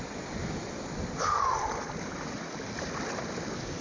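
Fast river water rushing and splashing around a sit-on-top kayak as it runs a small rapid. About one and a half seconds in there is a brief cry that falls in pitch.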